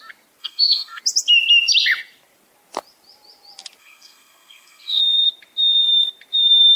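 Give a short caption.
A songbird singing in four separate phrases of high whistled chirps and trills, with silence between them.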